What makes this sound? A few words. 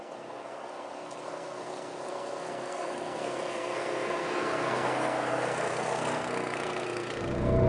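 ATV engine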